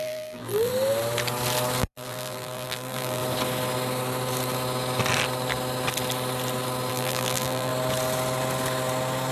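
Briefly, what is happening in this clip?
Vacuum cleaner motor running with a steady whine.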